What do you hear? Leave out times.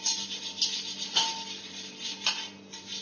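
A hand rubbing oil over a perforated stainless-steel steamer plate.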